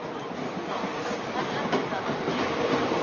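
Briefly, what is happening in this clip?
Passenger train arriving behind a WAP-4 electric locomotive: a steady rumble and clatter of the coaches' wheels on the rails, building slightly.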